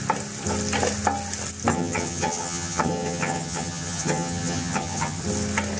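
Chopped onions and green chillies sizzling in hot oil in a nonstick wok while a wooden spatula stirs them. Short taps and scrapes of the spatula against the pan come every fraction of a second over the steady hiss of the frying.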